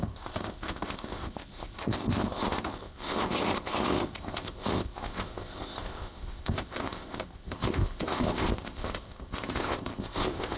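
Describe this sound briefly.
Rustling and crinkling of a mobile home's plastic underbelly wrap as a flexible yellow gas line is pushed up through it by hand, with scattered light clicks and knocks.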